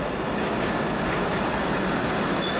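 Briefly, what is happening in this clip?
Freight train of track-maintenance wagons and ballast hoppers rolling slowly past.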